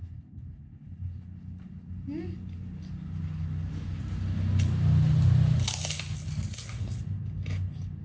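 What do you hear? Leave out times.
Fried kerupuk cracker being bitten and chewed.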